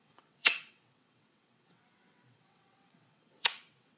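Two sharp pops about three seconds apart, each with a short fading tail.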